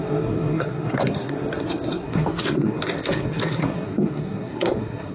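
Kitchen knife cutting and knocking on a wooden cutting board while small mackerel are gutted: a string of sharp separate clicks and taps.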